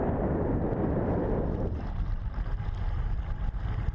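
Wind buffeting an action camera's microphone: a loud, steady rush that thins out about halfway through, leaving a low rumble.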